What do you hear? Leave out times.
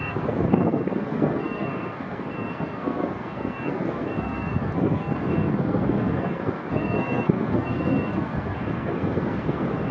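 Distant jet engine noise from a Boeing 777's GE90 turbofans as it begins its takeoff roll, an uneven rumble that swells and dips.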